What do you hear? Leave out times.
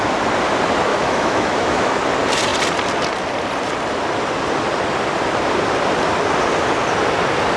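Shallow, rocky river rushing steadily over rapids: a constant, even wash of moving water.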